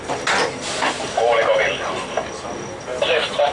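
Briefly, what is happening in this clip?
Speech over a two-way radio, thin and narrow in range.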